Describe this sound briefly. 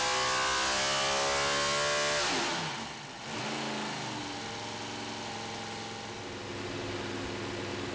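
Chevrolet R07 NASCAR V8 engine running on an engine dyno.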